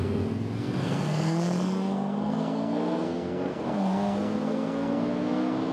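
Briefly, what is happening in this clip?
Chevrolet Corvette V8 engines accelerating away one after another, each note climbing in pitch, dropping at a gear change and climbing again.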